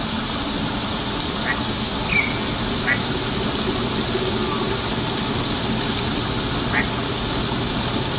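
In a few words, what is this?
duck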